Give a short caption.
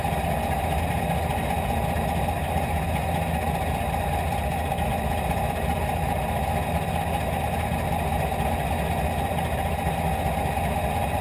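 IMCA Hobby Stock race car's V8 engine idling steadily, heard from inside the cockpit.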